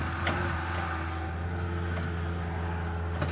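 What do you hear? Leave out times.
Bobcat 763 skid-steer loader's engine running under load as it digs, a steady drone whose pitch dips and recovers now and then as the load changes.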